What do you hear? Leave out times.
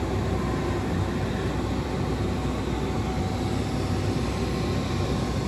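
KÜNDIG combined wide-belt sanding and brushing machine running as solid wood parquet pieces pass through on its feed belt: a steady mechanical rush with a faint steady whine.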